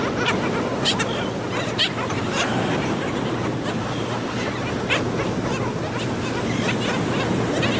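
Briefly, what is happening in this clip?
A black skimmer colony calling: many scattered short, sharp yelping calls, some louder than others, over a steady background noise.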